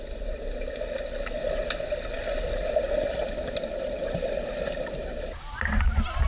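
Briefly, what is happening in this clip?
Swimming-pool water heard through a camera's waterproof housing: muffled sloshing and gurgling, with several sharp knocks.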